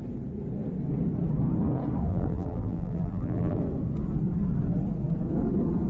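A loud, low rumbling noise that swells about one and a half seconds in and then holds steady.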